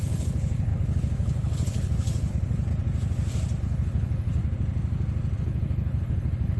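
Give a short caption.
Gleaner combine's diesel engine running steadily while it stands still. Over it come short scrapes and rustles as tangled stalks and weeds are pulled by hand out of a plugged header.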